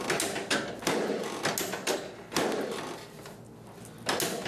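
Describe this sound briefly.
Sharp clicks and knocks at irregular intervals, some in quick pairs, with rustling between them, from hands-on chiropractic work at a treatment table with the patient lying face down.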